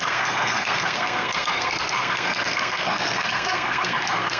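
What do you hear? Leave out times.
N scale model train's passenger cars rolling over the track: a steady faint rolling noise with many small, irregular clicks from the wheels on the rails and rail joints.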